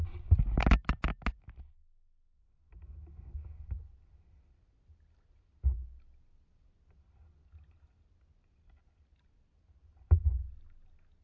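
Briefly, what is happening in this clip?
Kayak paddling.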